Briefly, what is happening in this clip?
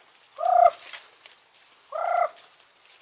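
Domestic fowl calling: a rapid warbling trill.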